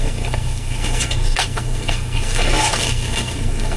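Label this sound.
shrink wrap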